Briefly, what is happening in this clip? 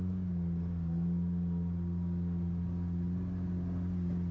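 1993 Jeep Wrangler YJ's engine pulling it over a rough dirt trail.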